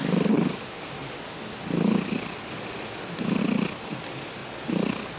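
Cat snoring softly, four short snores on its breaths about a second and a half apart. A brief click sounds right at the start.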